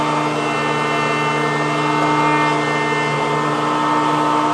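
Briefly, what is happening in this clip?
Electric benchtop planer running steadily with a constant motor and cutterhead whine, as a two-by-four is fed across it to plane one face flat.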